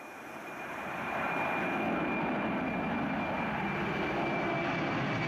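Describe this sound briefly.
Airbus A330's twin jet engines at takeoff power as it climbs out and passes overhead.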